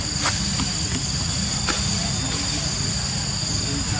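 A steady, high-pitched insect chorus, two shrill tones held without break, over a low steady rumble, with a few faint soft ticks.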